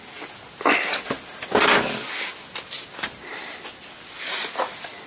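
Handling clatter of parts on a washing machine's metal drum housing: a knock about half a second in, a louder clattering knock about one and a half seconds in, then a few faint ticks and scrapes.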